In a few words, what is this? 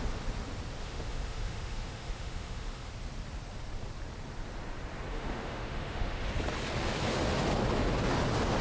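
ocean waves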